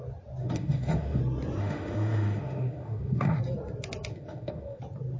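Small, sharp metal clicks and light scraping of a steel hand-setting tool working the bezel of a silver ring around a cabochon stone, a handful of clicks with the sharpest about three seconds in and a quick run of clicks just after.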